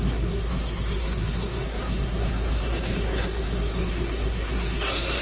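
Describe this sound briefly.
Carpet and upholstery extractor running with a steady hum while its upholstery wand is drawn over a cloth car seat, rasping on the fabric under suction.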